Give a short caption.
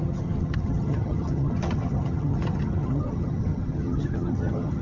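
Inside a moving Istanbul tram: the steady low rumble of the tram running on its rails.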